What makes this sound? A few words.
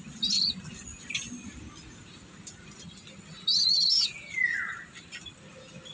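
animal call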